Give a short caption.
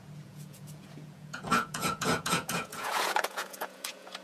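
A hand file is drawn in rapid, regular strokes across a steel knife blank cut from a lawnmower blade. The blank is clamped in a bench vise, and the steel rings with each stroke.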